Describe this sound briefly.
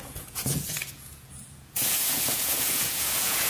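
Cardboard box flaps being pulled open with scrapes and knocks.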